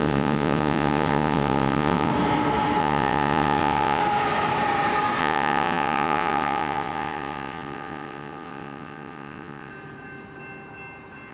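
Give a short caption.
Double-stack intermodal freight train passing.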